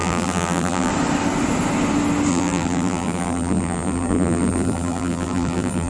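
City street traffic: steady road noise from passing cars, with a vehicle engine humming through the first half and the noise easing slightly near the end.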